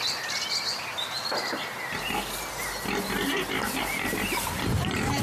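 A group of free-range pigs grunting. The grunts start about halfway through and grow louder toward the end.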